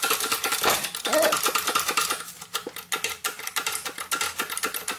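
Hydraulic shop press forcing a worm gear and bearing race onto a Massey Harris steering shaft: a rapid mechanical clatter of clicks over a steady whine, easing briefly about halfway through.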